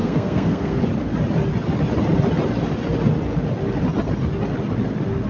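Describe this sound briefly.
Suzuki motorcycle engine running at a steady cruise, mixed with wind rush, heard through a microphone fixed inside the rider's helmet.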